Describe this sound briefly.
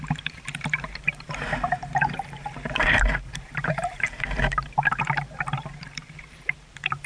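Creek water rushing and sloshing around a GoPro's waterproof housing held underwater in a shallow stream, heard muffled through the housing, with scattered knocks and scrapes as the housing bumps the stream bed.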